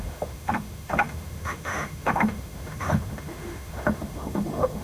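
Irregular light clicks and scraping of plastic parts as a new fuel pump assembly is handled and seated in the fuel tank opening, roughly one or two clicks a second.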